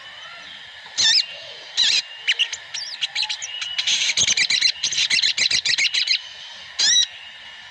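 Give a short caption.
Brown-throated sunbirds (sogon) calling in a group: many short, sharp, high chirps and quick trills, with dense runs of rapid chirping in two stretches, over a faint steady high whistle.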